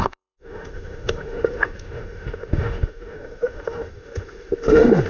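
Muffled water noise picked up by a phone microphone held under the water: sloshing with scattered small knocks and clicks over a steady hum, growing louder and busier about four and a half seconds in. The sound cuts out completely for a moment near the start.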